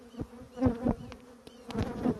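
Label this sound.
honey bee swarm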